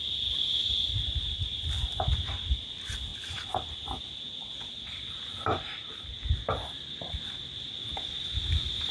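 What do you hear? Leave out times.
Knife cutting Irish potato on a wooden cutting board: irregular, scattered knocks of the blade against the board.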